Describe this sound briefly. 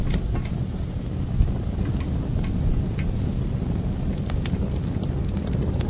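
Wood fire burning in a fireplace.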